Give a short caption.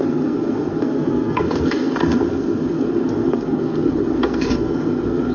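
Chicken pieces frying in a thick tomato-and-spice paste, sizzling steadily as a wooden spatula stirs them in an aluminium pressure-cooker pot.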